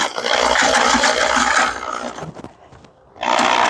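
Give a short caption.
Corded drill spinning a mixing paddle through a small batch of concrete in a plastic bucket, the gritty mix churning.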